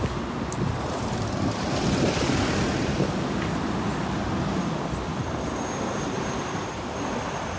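Street traffic noise from passing buses and cars, with wind buffeting the microphone. It swells a little about one and a half to two and a half seconds in.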